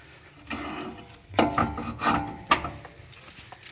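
Front brake caliper being wedged against the suspension so it hangs clear of its brake line: metal parts scraping, then three sharp knocks in the second half.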